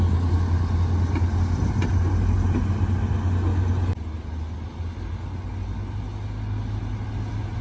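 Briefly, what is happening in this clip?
Heavy truck's diesel engine running with a steady low drone as the truck pulls away carrying a tracked excavator on its bed.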